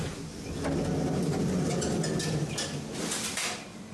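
Elevator car door sliding open: a rumble of about two and a half seconds with small clicks, followed by a sharp click near the end.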